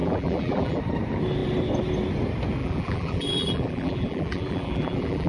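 Wind rumbling over the microphone of a bicycle ridden fast through traffic on a wet road, with motor vehicles running alongside. A short high beep sounds about three seconds in.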